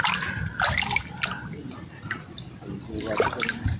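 Scattered light drips and small splashes of seawater as hands dip and rinse a small fish in shallow water.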